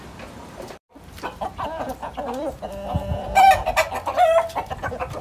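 Local chickens clucking, with louder rooster calls near the middle that sound like crowing. The sound drops out briefly about half a second in.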